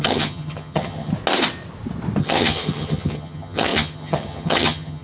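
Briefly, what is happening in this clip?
Gunshots fired one at a time at uneven intervals.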